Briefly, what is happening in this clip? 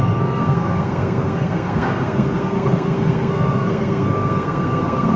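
Steady rumble of commercial gas burners firing under large aluminium cooking pots.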